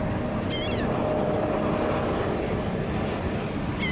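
Steady jet aircraft noise at an airport, with two short, high, wavering chirps, about a second in and again near the end.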